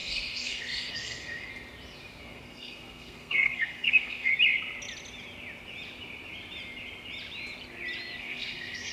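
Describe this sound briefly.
Red-whiskered bulbul singing.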